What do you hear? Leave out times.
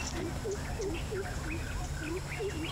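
Outdoor ambience: a steady low hum.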